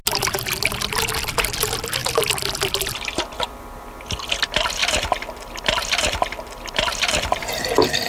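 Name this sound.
glass jar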